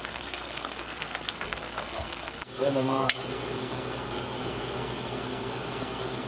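Fish curry simmering and sizzling in a frying pan, with fine crackles. About two and a half seconds in, a brief voice and a sharp click break in, then the sizzling goes on.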